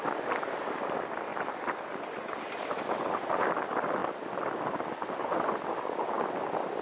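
Wind buffeting the microphone of a camera held above the roof of a moving car: a loud, fluttering rush.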